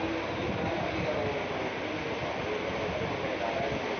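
Steady background noise with faint, indistinct voices in the distance.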